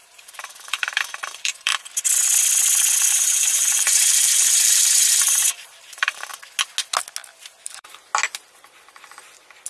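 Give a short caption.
Metal hand-plane parts being lapped flat on sandpaper over a granite slab: five bouts of steady, fast back-and-forth scrubbing hiss, with short pauses of small clicks and knocks as the part is lifted and repositioned.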